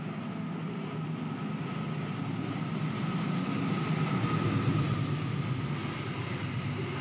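Diesel locomotive and its passenger coaches passing close by at speed, the engine running and wheels rolling on the rails, growing a little louder as the train goes past.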